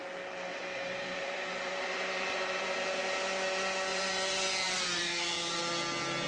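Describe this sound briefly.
Two-stroke scooter engine running at high revs and growing steadily louder.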